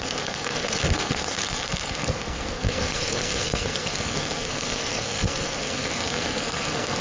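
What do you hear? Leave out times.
Tomahawk steak sizzling on a grill grate over an open fire.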